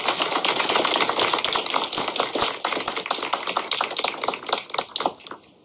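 Audience applauding, the clapping dying away just before the end.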